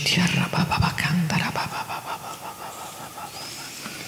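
A woman's voice speaking quietly, murmured words through the first two seconds or so, then faint room tone.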